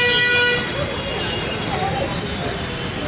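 Vehicle horn honking in street traffic: one long honk of about a second at the start, and a shorter honk near the end.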